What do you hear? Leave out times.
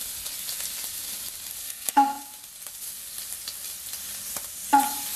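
Bacon sizzling on a hot seasoned steel griddle.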